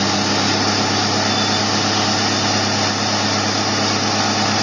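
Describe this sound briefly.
Borewell drilling rig's engine running steadily under load, with a constant hiss of air and cuttings blasting out of the bore.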